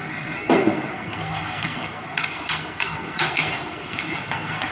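A metal spoon stirring a yogurt-and-spice marinade in a ceramic bowl, clinking sharply against the rim several times, with a louder knock about a second in.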